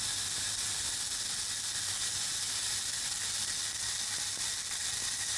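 Beef cuvette (rump cap) sizzling on a hot grill grate: a steady hiss, with a few faint pops in the second half.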